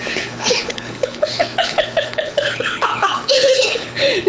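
A young child laughing: a quick run of short high giggles, about five or six a second, breaking into higher squeals.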